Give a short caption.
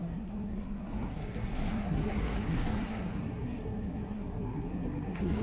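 MAN Lion's City city bus's 228 kW diesel engine and four-speed Voith automatic gearbox, heard inside the cabin while the bus drives on, the engine note drifting up and down with load and gear.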